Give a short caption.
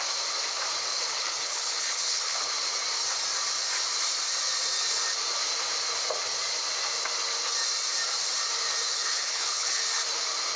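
Sawmill band saw running and slicing boards from a crooked log: a loud, steady, high hiss that does not let up.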